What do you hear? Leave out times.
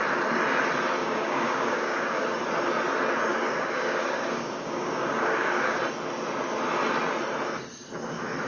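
Kitchen blowtorch caramelizing the sugar topping of a crème brûlée: gas hisses, two igniter clicks sound.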